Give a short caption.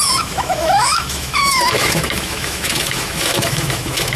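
Degu rustling and crackling about in shredded paper bedding.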